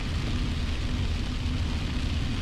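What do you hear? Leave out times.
Steady road and engine noise inside a moving car's cabin, with tyres running on a wet road in the rain.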